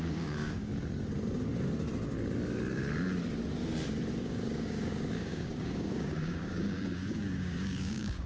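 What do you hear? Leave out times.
Yamaha YZ250 two-stroke single-cylinder dirt bike engine, ridden hard, its revs rising and falling over and over as the rider throttles up and backs off.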